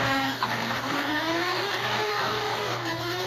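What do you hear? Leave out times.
Nissan GT-R drag car's twin-turbo V6 accelerating hard, its pitch climbing with a couple of drops at the shifts.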